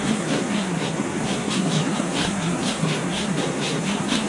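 Paintbrush scrubbing acrylic paint back and forth across a canvas: a faint, rhythmic scratching of about four to five strokes a second.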